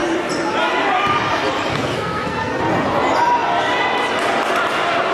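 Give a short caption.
Basketball dribbled on a hardwood gym court, the bounces sounding through the steady talk and calls of players and crowd in the gym.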